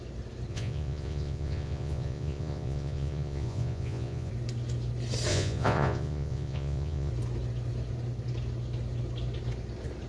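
Butter melting in a frying pan on the stove, a faint steady bubbling and sizzling over a low hum, with one brief louder sound about five seconds in.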